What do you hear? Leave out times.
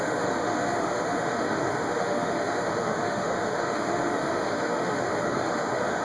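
Steady, even background hum and hiss with no thunder and no distinct events.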